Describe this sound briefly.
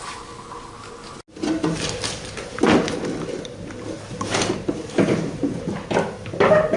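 Hard plastic purifier parts being handled: scattered clicks and knocks as a white plastic fitting is turned and set against the purifier's plastic cover.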